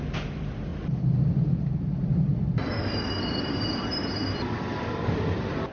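London Underground train running with a steady low rumble, then high-pitched wheel squeal about two and a half seconds in that stops short of the end.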